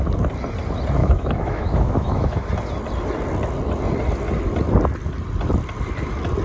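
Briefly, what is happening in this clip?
Wind buffeting the microphone of a camera riding along on a moving bicycle: an uneven, gusting low rumble that does not let up.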